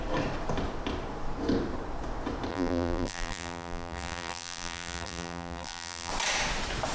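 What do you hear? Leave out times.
Scattered light knocks and clicks of a wooden wall shelf being handled and fitted onto the wall.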